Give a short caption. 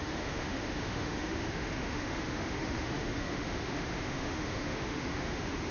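Wind rush and propeller drone of a small RC aircraft in flight, picked up by its onboard camera: a steady loud hiss with a low hum under it.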